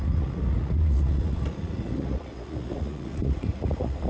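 Wind buffeting the microphone: an uneven low rumble that swells about a second in and dips in the middle.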